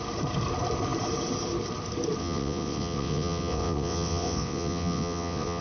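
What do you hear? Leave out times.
A scuba diver's breathing heard underwater.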